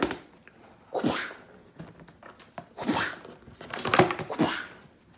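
Workshop handling noise: a sharp click, then a few short scrapes, rustles and knocks of parts being picked up and moved about.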